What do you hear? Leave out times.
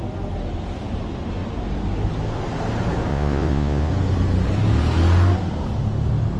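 Street traffic.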